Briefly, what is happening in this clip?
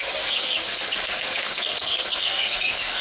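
Birdsong from several small birds chirping and trilling together.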